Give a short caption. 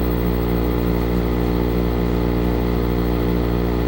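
Steady electrical mains hum from a powered-up vintage colour television set: a low, unbroken drone made of a stack of even overtones, with a faint hiss above it.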